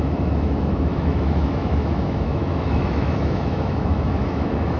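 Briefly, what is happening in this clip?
Boeing 737 jet engines idling on a taxiway: a steady, dense rush of jet noise.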